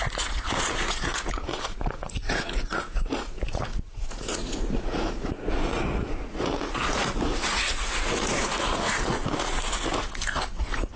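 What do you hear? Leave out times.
Shaved ice topped with passion fruit and matcha powder being bitten and chewed, a dense run of crunching and crackling that goes on without a break.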